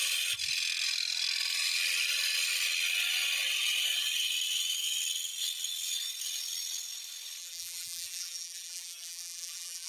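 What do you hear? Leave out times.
Small woodturning gouge cutting the knob of a spinning wooden lid on a lathe, a hiss of shavings coming off the wood.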